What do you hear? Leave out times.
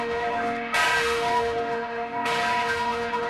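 Large swinging church bells of St. Catherine's, Gdańsk, among them the 2835 kg 'Katarzyna' bell tuned to B, tolling as a funeral farewell.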